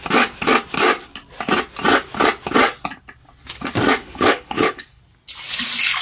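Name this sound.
water tap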